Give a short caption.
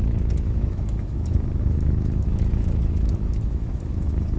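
A domestic cat purring close up, a steady low rumble, with the scattered small crackles and pops of a wood fire burning.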